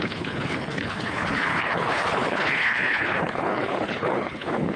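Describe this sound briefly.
Wind rushing over the microphone while cycling along a highway, a steady noisy roar that swells a few times.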